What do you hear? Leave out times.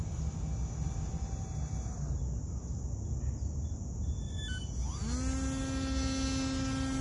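Radio-controlled model airboat's electric motor and air propeller whining as it drives off across the water.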